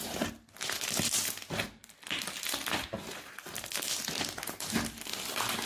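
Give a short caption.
Crunchy slime with small beads mixed in, kneaded and squeezed by hand.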